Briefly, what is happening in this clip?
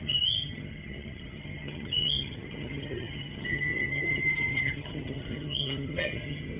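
A series of high, pure whistled notes.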